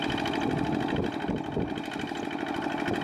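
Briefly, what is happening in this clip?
Kubota ZT155 two-wheel walking tractor's single-cylinder diesel engine running steadily under load as it hauls a trailer of rice sacks through mud, with frequent irregular knocks and clunks.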